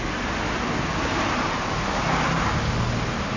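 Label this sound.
vehicle engine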